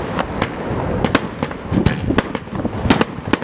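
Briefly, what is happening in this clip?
Fireworks display: a rapid, continuous run of sharp shell bursts and launch bangs.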